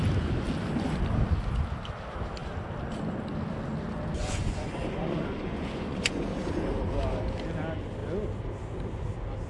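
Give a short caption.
Gusty wind rumbling on the microphone.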